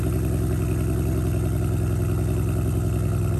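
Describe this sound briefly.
Mercedes-Benz E550's twin-turbo V8, fitted with aftermarket downpipes and a stage 2 tune, cold-starting.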